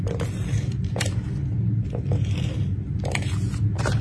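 Adhesive tape runner rolled across paper: a short crackly scrape, with about four sharp clicks as the runner and paper are set down and picked up.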